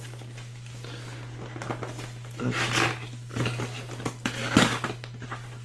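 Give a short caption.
Adhesive tape being peeled off a cardboard box, heard as several short tearing and crinkling bursts.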